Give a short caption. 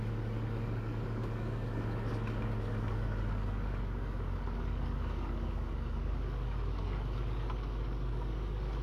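Dump truck's diesel engine running under load as the hydraulic hoist tips the bed and rock spills out.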